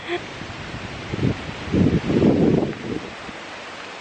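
Outdoor wind and rustling on a handheld microphone, with an irregular low rumble of buffeting that swells through the middle and then eases.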